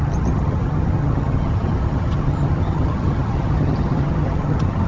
berlin: mergenthalerring - A100 - bauabschnitt 16 / federal motorway 100 - construction section 16: abandonned allotment
abandonned allotment (destroyed in february 2014)
sizzling noise of a reed screen fence, someone using an angle grinder, different birds, 2 local trains passing by and the distant drone of traffic
the motorway will pass the east side of this territory
the federal motorway 100 connects now the districts berlin mitte, charlottenburg-wilmersdorf, tempelhof-schöneberg and neukölln. the new section 16 shall link interchange neukölln with treptow and later with friedrichshain (section 17). the widening began in 2013 (originally planned for 2011) and shall be finished in 2017.
january 2014